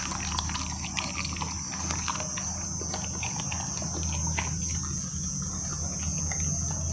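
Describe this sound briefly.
An American pit bull terrier puppy chewing and crunching raw chicken on the bone from its bowl, a scatter of short cracks and clicks. Crickets trill steadily and high-pitched throughout.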